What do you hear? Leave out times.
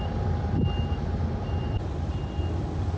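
Heavy diesel truck engine idling steadily.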